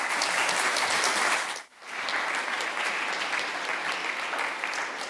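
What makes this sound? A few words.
applause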